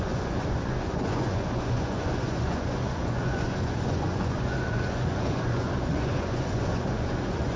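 Motorboat engine running steadily with a low hum, under a wash of water and wind noise on the microphone.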